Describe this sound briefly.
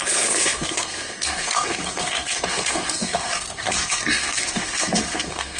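Close-miked eating sounds: chewing, lip smacks and wet mouth clicks, with the soft squish of hands mixing rice on steel plates.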